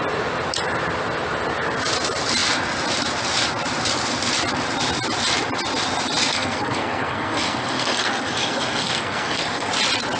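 Dry coconut-rib broom sticks rustling and coir rope rasping as the rope is wound tight around the broom's head, in an irregular run of short rustles. A single sharp click about half a second in.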